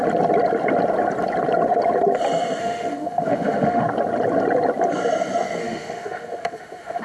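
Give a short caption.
Scuba diver breathing through a regulator underwater.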